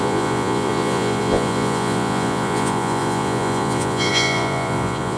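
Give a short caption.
Case IH Quadtrac 620's six-cylinder Cummins diesel running under load as the tracked tractor pulls a Horsch Tiger disc cultivator through stubble, with the clatter of tracks and discs in the soil.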